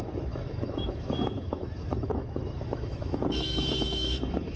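Distant fireworks bursting in a string of short pops over a steady rumble of wind on the microphone. About three and a half seconds in, a steady high tone sounds for about a second.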